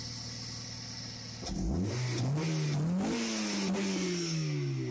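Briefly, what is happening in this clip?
A 2005 Acura RSX Type S's 2.0-litre i-VTEC four-cylinder breathing through a DC Sports race header and Apexi axle-back exhaust, idling steadily.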